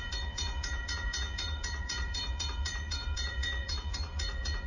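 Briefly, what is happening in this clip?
Railroad grade-crossing warning bells, among them a Safetran mechanical bell, ringing in rapid, even strokes as the crossing is activated, over a steady low rumble.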